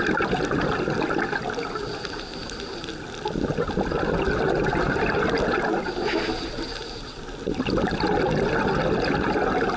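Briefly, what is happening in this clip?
Underwater recording of a scuba diver's breathing through the regulator.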